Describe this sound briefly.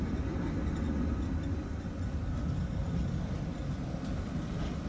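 Street tram running on its rails, a steady heavy rumble.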